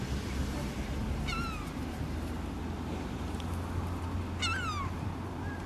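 Gulls calling: two short calls, each falling in pitch, about three seconds apart.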